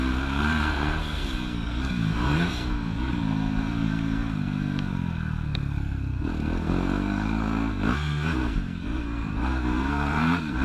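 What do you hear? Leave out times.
Yamaha YZ250F four-stroke motocross bike engine, heard close up from on board, revving up and down repeatedly as the throttle is worked, with a few brief drops off the throttle.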